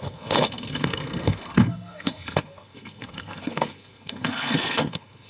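Handling noise from a diecast metal toy car: several sharp clicks and knocks of its metal and plastic parts, with two short stretches of rustling and scraping against cardboard.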